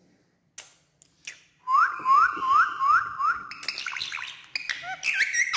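Indian ringneck parakeet calling: after a couple of seconds of near quiet with a few faint clicks, it gives a run of about five quick, evenly spaced rising whistled chirps, then a busier string of higher-pitched calls.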